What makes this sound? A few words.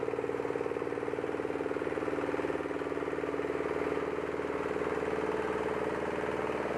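diesel engine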